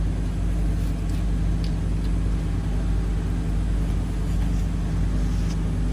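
The ship's onboard engine running steadily: a constant low hum with an even drone and no change in pitch.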